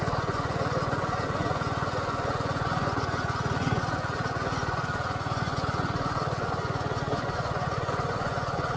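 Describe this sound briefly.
A small engine running steadily.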